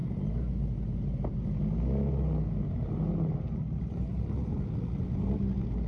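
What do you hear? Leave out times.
Engines of several 1950s open sports racing cars running as the cars pass one after another at low speed. Now and then a throttle blip rises and falls in pitch.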